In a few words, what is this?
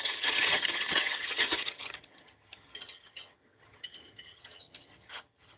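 plastic bag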